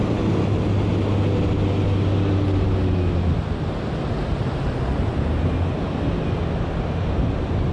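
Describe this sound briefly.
Pickup truck engine revving while towing a boat through sand and shallow surf.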